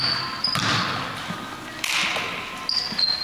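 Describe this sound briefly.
Basketball bouncing on a hardwood gym floor in irregular thuds, with short high squeaks from sneakers on the floor, all echoing in the large hall.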